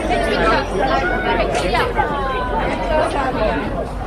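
Several people chattering close by, their voices overlapping.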